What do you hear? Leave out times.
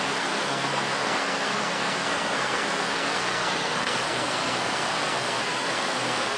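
Steady rushing of a waterfall.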